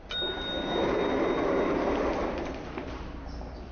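Lift arrival chime: a single bell-like ding a moment in that rings on and fades, while the lift doors slide open.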